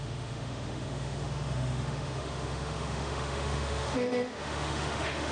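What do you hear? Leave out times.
Kenworth B-double truck's diesel engine pulling past under load, its low drone building as it approaches, with tyres crunching on gravel.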